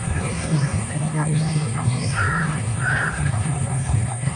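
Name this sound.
bird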